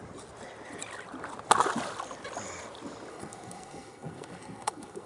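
A snook held at the waterline beside a boat splashes once, loudly, about one and a half seconds in, over faint water and wind noise.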